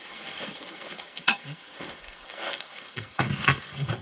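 Food frying with a steady sizzling hiss, and one sharp clink of a utensil about one and a half seconds in.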